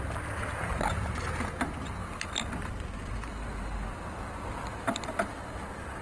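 Steady low rumble of wind and road noise from a moving action camera, broken by several sharp knocks and clicks as the camera jolts in its mount. The loudest knock comes about two seconds in.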